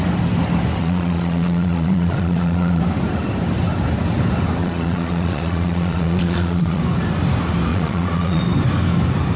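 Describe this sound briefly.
Freight train of autorack cars rolling past, the steady running noise of steel wheels on rails.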